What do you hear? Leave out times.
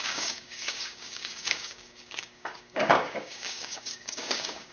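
Hands pressing and pinching soft oil-based modelling clay onto a wire armature.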